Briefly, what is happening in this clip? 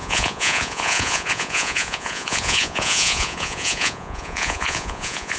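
Banknotes and stiff paper pages rustling and crinkling as they are handled, with scattered light clicks and taps.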